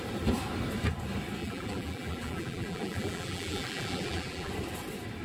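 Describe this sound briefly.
Sapporo streetcar M100-type tram (car M101) running, heard from inside the car.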